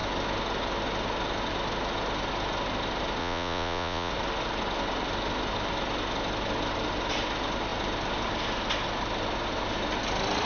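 Detroit Diesel Series 50 diesel engine of a 1996 Nova Bus RTS-06 city bus idling steadily, with two light clicks about a second and a half apart. About ten seconds in, a high whine starts and rises in pitch as the engine sound grows louder.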